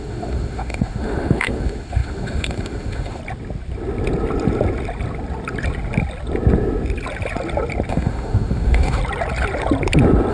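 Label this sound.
underwater water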